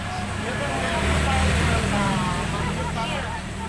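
A motorcycle engine passing close by, growing louder to a peak about one and a half seconds in and then fading away, with people talking over it.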